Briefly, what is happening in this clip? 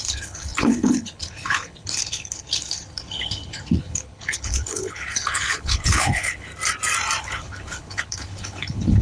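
A hand rubbing and scrubbing the wet shell of a full-face motorcycle helmet under water running from a hose, making irregular knocks and scraping with some splashing.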